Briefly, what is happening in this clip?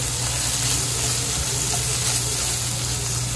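Masala of chilli, fennel, turmeric and coriander powders frying in hot oil in a pan, a steady sizzle, as the raw smell of the spices is cooked off.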